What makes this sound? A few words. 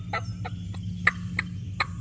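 wild turkey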